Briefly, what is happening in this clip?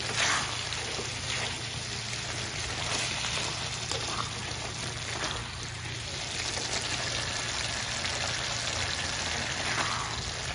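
Pork belly in a thickening sauce sizzling in a pan, stirred with a silicone spatula.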